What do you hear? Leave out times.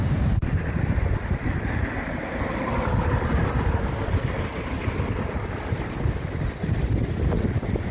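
City street ambience: traffic passing with wind rumbling on the microphone.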